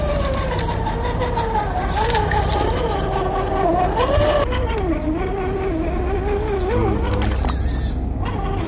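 Electric motor and gearbox of a 1/10-scale RC rock crawler whining as it crawls over rock, the pitch wandering up and down and easing off about seven and a half seconds in, with a few clicks of tyres and chassis on stone.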